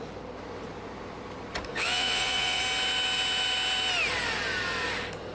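Cordless drill-driver driving a screw into an RC car's chassis: a steady high motor whine for about two seconds, then the pitch drops as the motor slows and stops.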